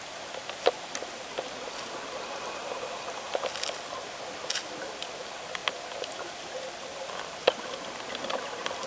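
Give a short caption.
Underwater sound of a scuba dive: a faint hiss with scattered small clicks.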